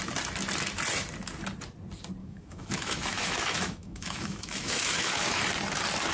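Tissue paper wrapping crinkling as it is pulled open by hand. There is one sharp crackle about a second in, and from about halfway on the crinkling is dense and continuous.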